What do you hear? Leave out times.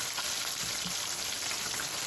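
Whole barracuda deep-frying in a wok of hot oil.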